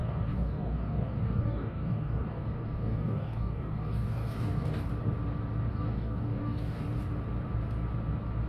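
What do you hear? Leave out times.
Electric commuter train heard from inside the passenger car: steady rumble of wheels on rail, with a faint whine that falls in pitch as the train slows into a station.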